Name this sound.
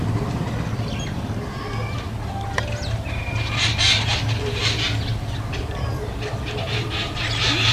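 bird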